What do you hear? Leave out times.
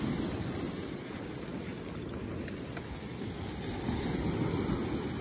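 Ocean surf breaking and washing up onto a sandy beach.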